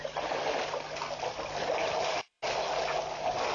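Elephants drinking at a waterhole: water trickling and splashing as their trunks draw it up and spill it, with small scattered splashes over a steady watery hiss. The sound cuts out completely for a moment a little past halfway.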